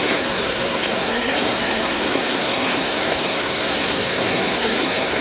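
Steady rush of fast-flowing muddy stream water pouring through and past a woven bamboo fish fence, an even unbroken hiss with a few faint ticks.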